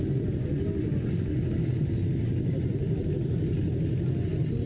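Crowd babble: many voices talking at once in a dense gathering, over a heavy, steady low rumble.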